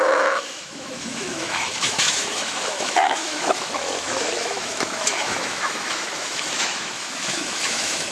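Sea lions barking and growling in the water, a loud call right at the start and shorter calls after, with water splashing around them.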